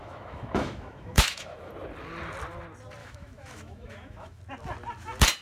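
Three rifle shots from .22 rifles on a firing line, sharp single cracks: a lighter one about half a second in, a louder one half a second later, and another loud one near the end.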